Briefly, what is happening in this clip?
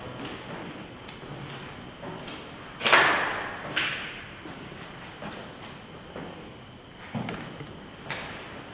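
Footsteps going down a stairwell and along a hard-floored corridor, with scattered knocks and thuds.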